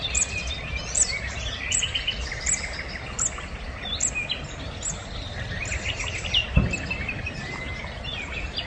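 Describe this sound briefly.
Birds singing.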